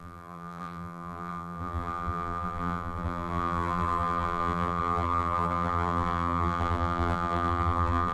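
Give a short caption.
Yamaha R15 V4's 155 cc single-cylinder engine running under way, heard from a camera on the bike.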